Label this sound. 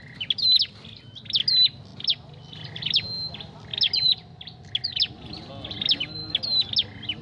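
tailorbird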